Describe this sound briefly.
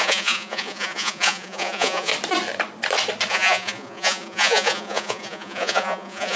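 Latex modelling balloon squeaking and rubbing as it is handled and twisted.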